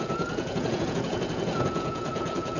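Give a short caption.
Brother Innovis NV880E embroidery machine stitching.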